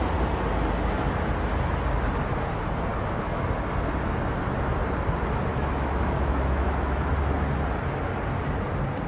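Steady city traffic noise: a continuous wash of road noise with a low rumble underneath.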